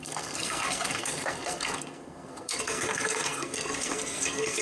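A metal spoon stirring mango juice and ice cubes in a stainless steel bowl: ice clinking against the steel and the liquid swishing, in two bouts with a short pause about two seconds in.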